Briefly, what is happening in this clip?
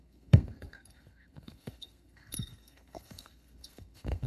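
A small dog play-fighting with a person's hand: its collar tag jingles over irregular scuffles and bumps.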